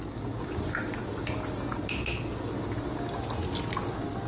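Thick coconut milk pouring from a steel cup into a pot of fish curry, with a spoon clinking and scraping against the cup a few times.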